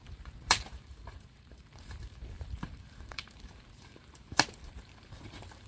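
Two sharp cracks nearly four seconds apart, with fainter ticks and a low rumble between them.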